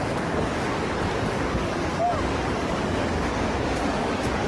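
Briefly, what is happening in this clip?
Footsteps on a dirt trail covered in dead leaves: light, irregular steps over a steady rushing background noise.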